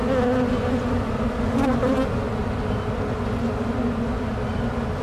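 Honeybees buzzing in a steady, gently wavering hum over a hive opened for inspection, with a short click about two seconds in.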